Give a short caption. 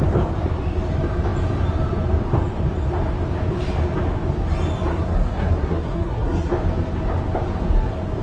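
Escalator running: a steady low mechanical rumble with a faint hum, heard from the moving step-band.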